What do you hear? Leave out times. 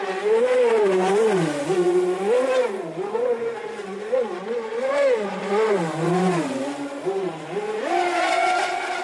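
Norbert Kulmus HPR 135 radio-controlled racing boat running at speed, its motor note rising and falling with the throttle as it turns.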